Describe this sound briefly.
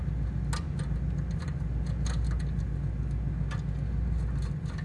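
Ratchet wrench clicking in short, irregular runs as the heat-shield support bolts are tightened, over a steady low hum.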